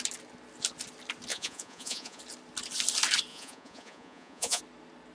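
Wrapping crinkling and rustling as it is handled: a run of short crackles, a longer rustle about three seconds in, and a single click near the end.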